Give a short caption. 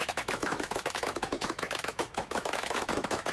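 Applause.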